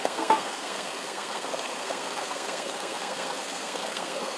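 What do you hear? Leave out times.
Steady rushing of a river.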